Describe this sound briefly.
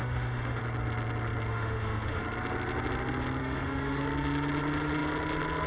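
Motorcycle engine heard close up while riding, its note rising and falling with the throttle through the corners, with wind rushing over the microphone.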